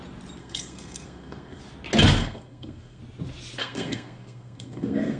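A door closing with a sharp bang about two seconds in, after a few light metallic clicks of keys or a latch. Softer rustling and shuffling follow.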